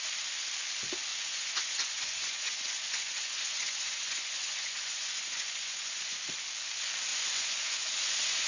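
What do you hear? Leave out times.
Food sizzling in a frying pan.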